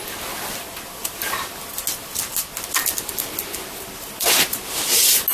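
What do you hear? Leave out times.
Scattered sharp metallic clicks and clinks of small metal tools and fittings being handled by hand, including locking forceps, with a few brief rustles.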